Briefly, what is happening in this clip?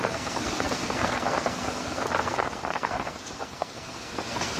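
Off-road vehicle driving along a gravel dirt road: a steady engine hum under continuous tyre and gravel noise, with uneven rumbling and buffeting throughout.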